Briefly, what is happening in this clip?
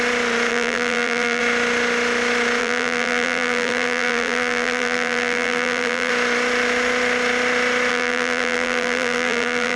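HPI Baja 5B SS 1/5-scale RC buggy's two-stroke petrol engine running steadily under throttle, heard from a camera on the car.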